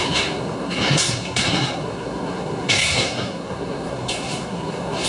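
Short metallic clinks and scrapes of bolts and nuts being fitted by hand into a steel hitch cargo rack, about eight in all, the loudest about two and a half seconds in.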